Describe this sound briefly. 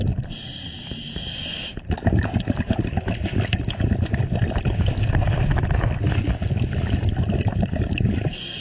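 A scuba diver breathing through a regulator underwater.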